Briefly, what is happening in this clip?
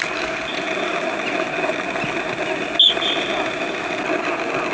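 Training-field sound of an American football practice.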